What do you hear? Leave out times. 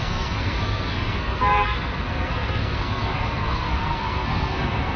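City street traffic: a steady low rumble of passing buses, trucks and cars.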